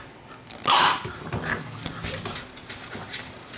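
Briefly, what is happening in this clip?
English bulldog puppies play-fighting, growling with about five short barks.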